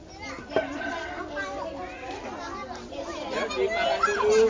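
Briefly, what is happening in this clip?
A crowd of young children's voices chattering and calling out over one another, with high-pitched shouts and squeals.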